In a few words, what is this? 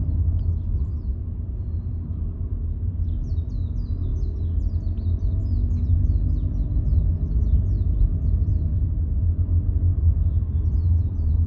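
car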